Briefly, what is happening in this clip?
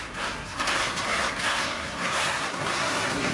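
Several shovels scraping and digging into mud, gravel and stones on a street surface, in many irregular overlapping strokes.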